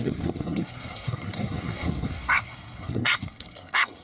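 A dog barking in short, sharp yips, three of them under a second apart in the second half. Before them, a low rumbling noise.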